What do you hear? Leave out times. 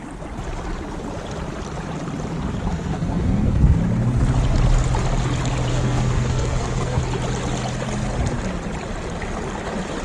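Water lapping and trickling against the tubes of an inflatable pontoon boat moving across a pond.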